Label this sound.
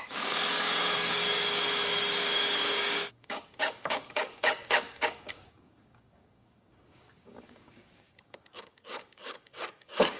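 power drill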